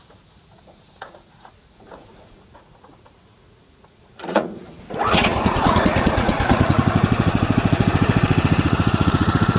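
Small gasoline engine of a Woodland Mills HM126 portable bandsaw mill being started: a few faint clicks, a brief cough about four seconds in, then it catches a moment later and runs steadily, left to warm up before the cut.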